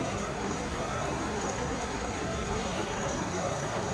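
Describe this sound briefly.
Steady, even rumble and hiss of a large hall's background noise, with no distinct footsteps, strikes or voices standing out.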